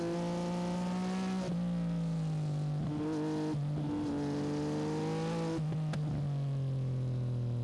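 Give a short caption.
Yamaha MT-09 three-cylinder engine through an Akrapovic carbon exhaust, heard on board while riding. The engine note climbs under throttle, drops abruptly at each quick upshift, and falls away in long glides as the bike slows, over and over.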